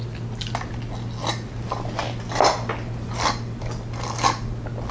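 Close-miked mouth sounds of drinking from a juice box through a straw: a run of short sips and swallows about every half second, the loudest a little past halfway.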